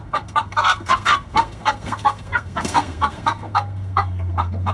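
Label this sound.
chicken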